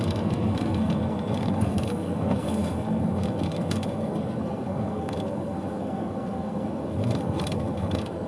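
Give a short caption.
A car driving at low speed on a wet road: steady engine and tyre noise throughout.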